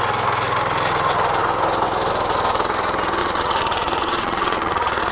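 Petrol power weeder (walk-behind rotavator) engine running steadily under load with a fast, even beat, its rotary tines churning through soil.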